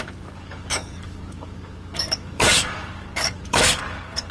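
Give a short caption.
Pneumatic framing nailer firing nails through a valley rafter into the ridge board: about half a dozen sharp, loud shots at uneven intervals, with smaller knocks of the wood between them.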